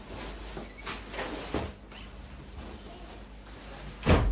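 Large cardboard speaker box being handled and pulled up off the speaker, with scraping and rubbing noises and one loud thump near the end.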